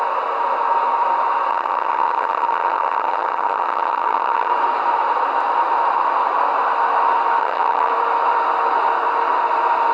Unnamed Road, Köln, Germany - Hydrophone recording barge boat docking.
Hydrophone recording barge boat docking.
(Recorded with Zoom H5, DolphinEar Pro hydrophone)
Nordrhein-Westfalen, Deutschland, 22 March 2020, 15:45